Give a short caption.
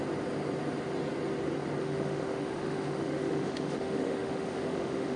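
Steady electric hum of an ice cream roll machine's refrigerated cold plate running, with a couple of light clicks and taps from the utensils.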